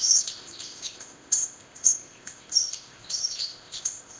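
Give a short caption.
Hawfinches and tree sparrows calling as they feed at a bird feeder: a steady stream of short, high-pitched chirps and sharp ticking calls, overlapping and irregular.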